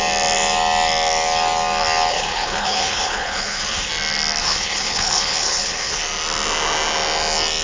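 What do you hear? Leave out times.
Electric dog-grooming clipper with a #5 blade running steadily with a buzzing hum as it shaves a Maltese's knotted, matting coat down short. Its tone shifts a little now and then as the blade works through the hair.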